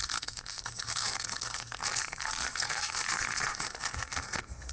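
A trading-card pack wrapper being torn open and crinkled in the hands: a dense, crackling rustle, loudest just past the middle, that dies down shortly before the end.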